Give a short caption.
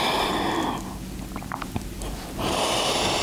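A person taking slow, deep breaths in and out: several long, noisy breaths.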